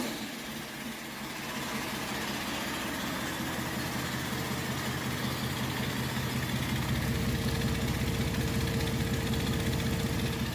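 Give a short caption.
2020 Paccar MX-11 inline-six diesel running out of the truck on a test stand, which the seller says runs excellent. It idles steadily.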